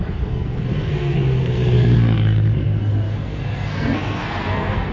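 An engine running with a steady low hum, its pitch sinking slightly, under a rush of noise that swells and fades through the middle.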